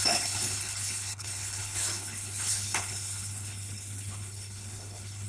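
Water sizzling and hissing in a hot iron kadai over fried mahua fruit and masala, just after it was poured in, the hiss slowly dying away. Two sharp clinks of the spatula against the pan, about a third of half a second in and about two and a half seconds in.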